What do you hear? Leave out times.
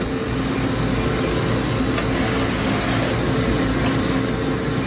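Okuma MILLAC 800VH 5-axis machining center running: a steady mechanical hum with a constant high whine.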